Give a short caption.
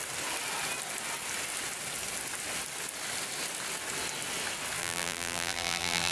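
Heavy rain falling steadily, an even hiss throughout.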